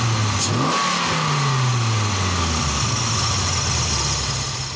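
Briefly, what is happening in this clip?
1993 Dodge Viper RT/10's 8.0-litre V10 idling and revved in a series of quick throttle blips, each falling back to idle.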